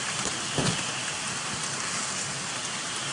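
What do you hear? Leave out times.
Steady hiss of rain and dripping water.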